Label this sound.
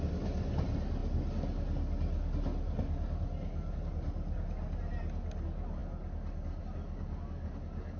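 diesel locomotive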